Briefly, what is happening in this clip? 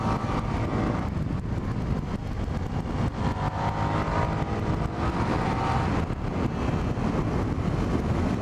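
2003 Suzuki SV650S's 90-degree V-twin engine under hard riding, heard muffled from inside the rider's helmet. Its revs rise and fall over and over, with a few brief dips.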